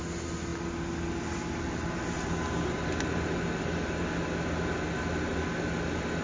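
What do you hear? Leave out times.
Microwave oven running: a steady hum of its transformer and cooling fan.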